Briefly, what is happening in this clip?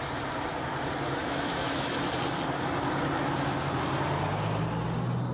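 A motor vehicle passing.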